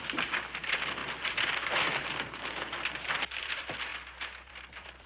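Paper wrapping crinkling and rustling as a package is unwrapped, a dense run of small crackles.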